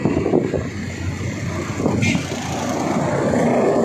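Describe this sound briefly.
A vehicle moving slowly along a street.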